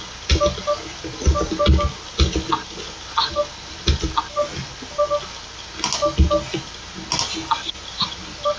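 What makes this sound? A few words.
computer mouse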